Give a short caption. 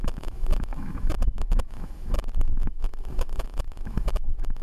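Wind buffeting the microphone of a camera mounted on a fast-moving mountain bike, a loud low rumble with frequent knocks and rattles from the bike over the ground.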